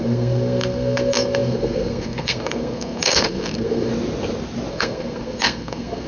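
Small plastic tube of hair balm handled in the hands: scattered light clicks and taps from the cap and fingers, with one louder sharp snap about three seconds in as the tube is opened or squeezed.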